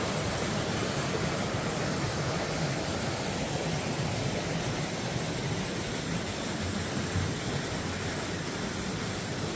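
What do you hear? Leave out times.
Mountain stream running high: a steady, loud rush of water cascading down the valley.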